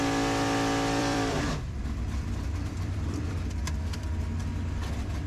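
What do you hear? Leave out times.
1964 Chevelle drag car's engine heard from inside the cabin.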